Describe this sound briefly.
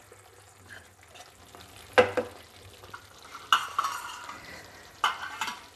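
Metal spoon stirring a thick banana-and-jaggery mixture in a kadai.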